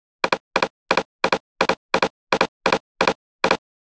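A run of short clicks at the computer controls, about three a second. Each click is a quick double, like a press and release, with silence between, as the signal generator level is stepped up. The pink noise test signal itself is not heard.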